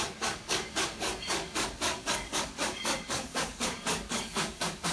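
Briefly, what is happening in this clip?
Narrow-gauge steam locomotive working steadily.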